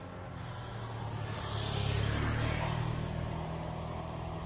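A motor vehicle passing on the road, its engine hum swelling to a peak about two seconds in and then fading away.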